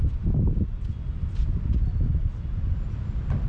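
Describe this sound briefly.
A basketball being dribbled on an outdoor hard court: sharp bounces at irregular intervals over a steady low rumble.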